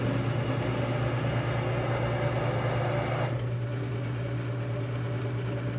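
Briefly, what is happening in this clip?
Metal lathe running with a steady low hum while an acme thread is single-point cut on the spindle, the tone shifting slightly a few times as passes change.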